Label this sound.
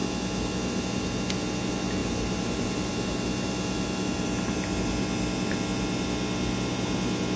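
hum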